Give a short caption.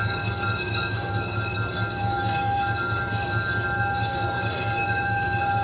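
EMD SW9 switcher locomotive's 12-cylinder EMD 567 diesel engine running steadily at low throttle, an even throb with a steady high whine over it.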